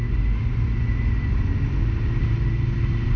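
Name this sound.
motorcycle engine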